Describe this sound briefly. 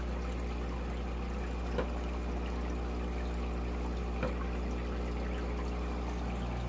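Aquarium water trickling steadily from tank filtration over a constant low hum.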